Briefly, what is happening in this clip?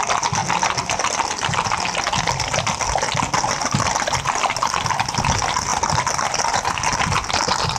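Many horses' hooves clopping on an asphalt road in a dense, continuous clatter as a large group of riders passes.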